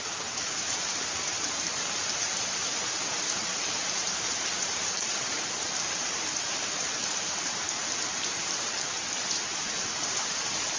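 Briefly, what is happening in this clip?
Heavy rain falling steadily, an even hiss of drops on leaves and ground.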